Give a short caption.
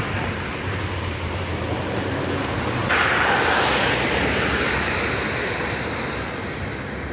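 Motor vehicles passing on a road.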